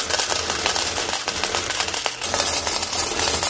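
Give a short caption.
Glory CP-9 coin counter running a batch of quarters.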